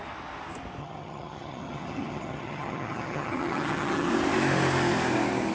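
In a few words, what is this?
race car engine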